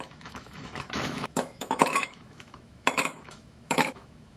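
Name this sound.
ice cubes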